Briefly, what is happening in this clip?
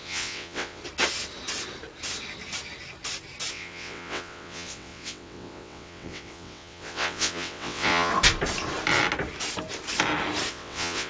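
Spray paint hissing from a handheld spray nozzle in many short spurts.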